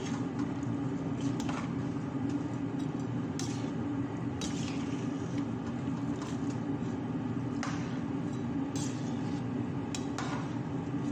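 Metal spoon stirring a pot of broth with rice and mung beans, clinking against the side of the steel pot every second or so, over a steady low hum.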